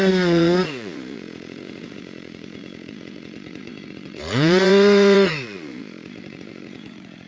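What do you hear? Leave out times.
Two-stroke Stihl chainsaw cutting into a standing tree trunk, revving to full throttle in bursts and dropping back to idle between them.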